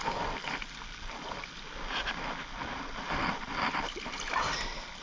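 Wind buffeting the microphone, with water splashing and sloshing around a large hooked fish in the shallows, and a few short rustles.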